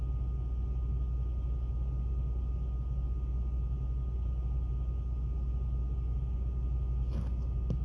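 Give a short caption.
Steady low rumble of idling vehicle engines.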